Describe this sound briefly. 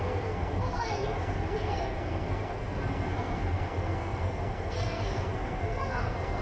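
Train running along the track, heard from on board: a steady low rumble with scattered sharp clicks.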